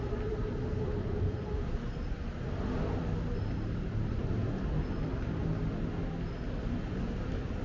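Road traffic: a steady rumble of vehicle engines and tyres on a busy city road, with a held engine hum that stops about one and a half seconds in.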